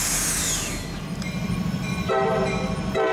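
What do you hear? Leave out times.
EMD diesel locomotive running past.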